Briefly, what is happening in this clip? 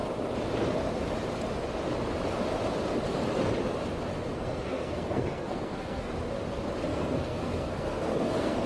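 Rough sea and breaking waves with outboard-powered boats running through the chop, and wind buffeting the microphone.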